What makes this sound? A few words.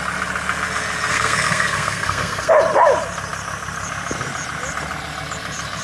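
dog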